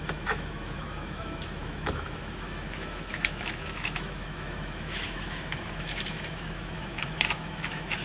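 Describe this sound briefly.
Cooking at a gas stove: scattered light clicks, taps and scrapes of a wooden spoon and ingredients going into a pot, over a steady low hum.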